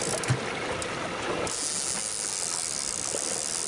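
Steady hiss of wind and water on an open fishing boat at sea, with an engine drone beneath it and a single thump about half a second in.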